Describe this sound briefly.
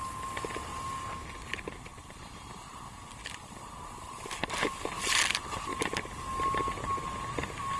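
Steady rush of wind and water spray while being towed on a slalom water ski, with a faint steady whine underneath and a few louder surges of spray.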